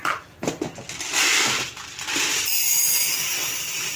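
Dry urad dal (minapappu) grains poured from a plastic jar into a steel tumbler, a steady hissing rattle of grains that starts about a second in and fades near the end. A few light clicks come before the pour.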